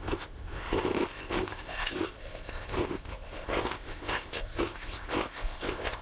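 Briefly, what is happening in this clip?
Soft shaved ice being chewed and crunched close to lapel microphones, a dense run of quick crunches with no real pause, mixed with a metal spoon scooping into the ice in a glass bowl.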